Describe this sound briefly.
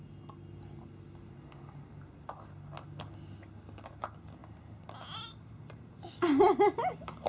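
Light, scattered clicks and clinks of small objects being handled.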